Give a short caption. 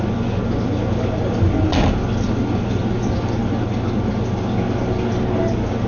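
Room tone with a steady low hum and faint voices in the background.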